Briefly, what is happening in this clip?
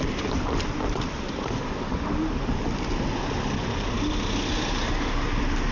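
Ride noise from a Teverun Blade GT II electric scooter underway: steady wind and road rumble, with repeated sharp knocks and rattles over bumps.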